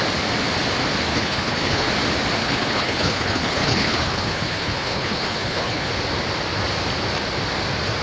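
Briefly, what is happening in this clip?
Steady rush of flowing water from a creek or waterfall. Its tone and loudness change abruptly several times.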